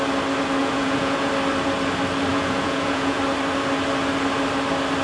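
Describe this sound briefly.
A small motor running steadily in the background, a constant low hum with an even hiss over it.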